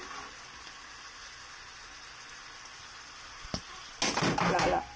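Chicken pieces frying in a pan with a faint steady sizzle; about four seconds in, a metal spatula scrapes and clatters against the pan for about a second as the pieces are stirred.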